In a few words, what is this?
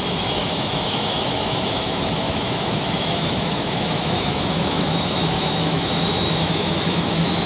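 jet engine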